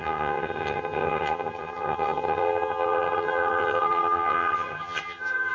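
Several car horns held down together in long overlapping blasts, the celebratory honking of a wedding convoy; a little past halfway one horn switches to short repeated toots.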